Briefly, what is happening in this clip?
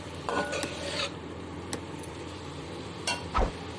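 Chicken pieces sizzling in oil in a metal wok, stirred with a perforated metal spoon that scrapes the pan and knocks sharply against it a few times.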